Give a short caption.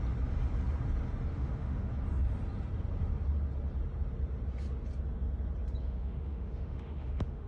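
A vehicle driving along a road: a steady low rumble of engine and tyres, with a few brief knocks.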